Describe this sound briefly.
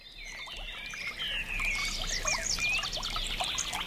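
Several birds singing and chirping over the sound of shallow river water.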